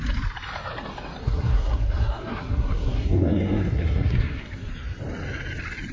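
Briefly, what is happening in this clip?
Wind rushing over the microphone of a camera on a mountain bike riding fast down a packed-dirt trail, with the knobby tyres rolling on the dirt.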